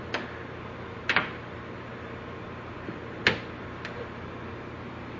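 Sharp plastic clicks and snaps as a bug shield's mounting clips are worked into the hood: a double snap about a second in and a louder single one about three seconds in, with a few lighter clicks between.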